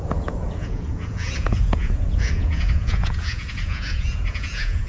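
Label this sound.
bird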